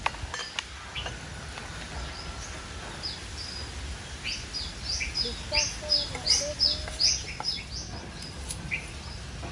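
Small birds chirping: a quick run of short, high, falling chirps, busiest in the middle, with scattered single calls before and after. A few light knife taps on a wooden cutting board.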